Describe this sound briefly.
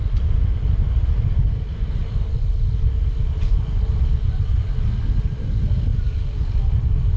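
Wind rumbling over the camera microphone as a bicycle descends a mountain road at speed, with a faint steady hum over it.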